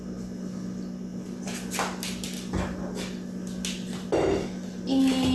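Kitchen knife work while pitting an avocado: a few light clicks, then one sharp knock about four seconds in as the knife holding the pit strikes a hard surface, followed by a short pitched sound.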